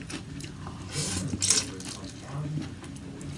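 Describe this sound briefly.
Close-up chewing and crunching of a mouthful of rice vermicelli with fried tofu, bean sprouts and fresh greens, with many short crisp crackles throughout and a few louder crunches.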